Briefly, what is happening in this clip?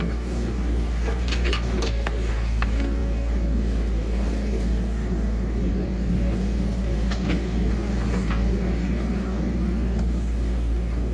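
New Holland mini excavator's diesel engine running steadily under hydraulic load, with repeated clanks and scrapes as the bucket digs into the mud and sticks of a beaver dam. Water rushes through the breached dam underneath.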